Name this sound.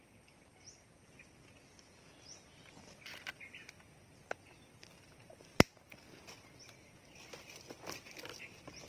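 air rifle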